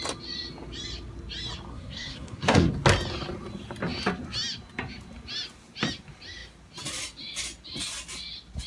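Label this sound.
bird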